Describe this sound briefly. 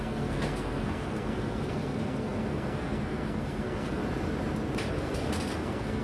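A ship pitching through storm seas, heard from inside its wheelhouse: a steady heavy rumble with a low hum under it, and scattered sharp ticks and rattles.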